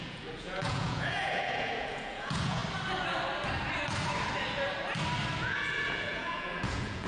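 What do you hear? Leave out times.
A volleyball being struck by hands and arms during a rally in a gymnasium.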